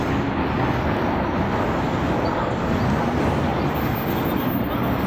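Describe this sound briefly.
Loud, steady city traffic rumble, with two brief high-pitched squeals.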